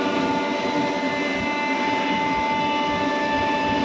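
5-axis CNC router's spindle running with a steady high whine while its bit routes a curved wooden workpiece, with the rough noise of the cut underneath.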